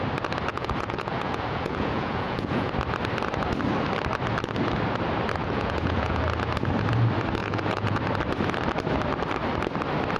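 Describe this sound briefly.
Aerial fireworks display: a dense, continuous barrage of overlapping bangs and crackles from shells bursting in the sky.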